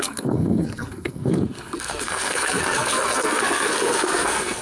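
Water sloshing and splashing in a basin as a plastic toy truck is swished and scrubbed by hand in muddy water. A few heavier sloshes come in the first two seconds, then steady splashing.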